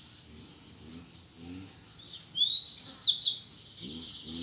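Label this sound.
seedeater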